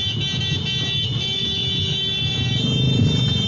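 Motorcycle and scooter horns honking in a long held blast over the steady running of many small motorcycle engines.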